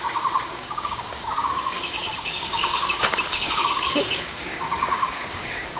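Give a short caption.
Birds calling.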